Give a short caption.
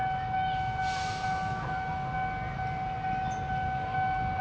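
Level-crossing warning alarm sounding one steady high tone without a break, over the low running of a diesel locomotive approaching slowly with its train.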